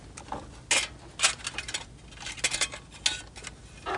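Irregular clicks and light rattles of a radio mounting kit and wiring harness being handled and pushed through the dash's radio opening, several sharp clicks spread over the few seconds.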